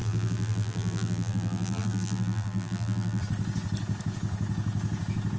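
Honda XRM 125 carburetted motorcycle's single-cylinder four-stroke engine idling steadily, an even quick putter of about ten to twelve beats a second.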